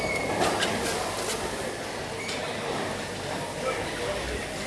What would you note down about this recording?
Walking around the market with a Zoom stereo mic, includes sounds of traders, porters, customers and crabs on polystyrene boxes.